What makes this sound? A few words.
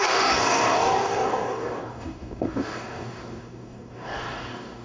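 breathing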